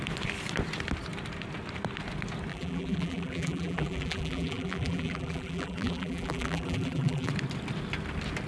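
Scattered raindrops tapping at irregular intervals, several sharp ticks a second, over a low steady background noise.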